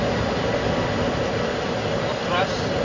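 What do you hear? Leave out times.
Boeing 737-900ER's CFM56-7B engines at takeoff thrust, with the rumble of the wheels rolling down the runway: a steady noise heard inside the cockpit during the takeoff roll.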